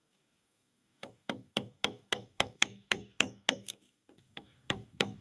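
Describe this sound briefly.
An axe chops into a peeled log to cut a notch.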